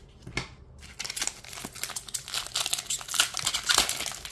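Foil Pokémon card booster pack being crinkled and torn open: a light tap, then a dense crackling that starts about a second in and grows louder.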